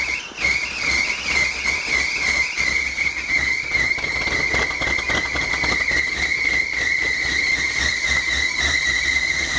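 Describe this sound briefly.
Toyota FJ40 Land Cruiser engine running with a loud, wavering high squeal from the front of the engine.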